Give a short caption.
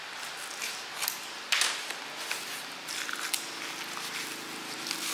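Clear plastic blister packaging crackling and snapping in irregular sharp bursts as new differential side bearings are pushed out of their cardboard-backed clamshells, over a faint steady hum.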